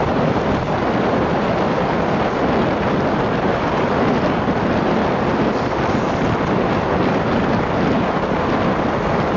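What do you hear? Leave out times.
Steady rush of wind over the microphone of a camera on a road bike moving at racing speed.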